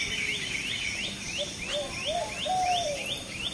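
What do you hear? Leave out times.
Rural outdoor ambience.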